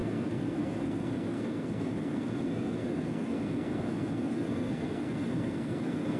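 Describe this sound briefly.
Steady cabin roar of a Boeing 737-800 in descent, heard from a window seat beside its CFM56-7B turbofan engine: engine and airflow noise as an even, deep rumble.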